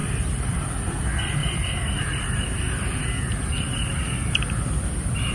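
Crows cawing faintly a few times over a low, steady outdoor rumble.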